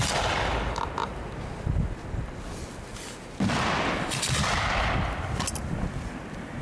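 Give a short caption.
Aerial firework shells bursting.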